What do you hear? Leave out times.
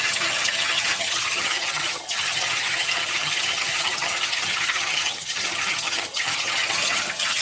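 A thin stream of tap water pouring steadily into a plastic basin of water, with a corgi's paws splashing at it now and then.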